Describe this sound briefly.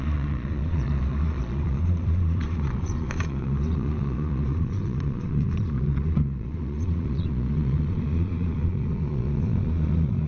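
Steady low rumble of road traffic.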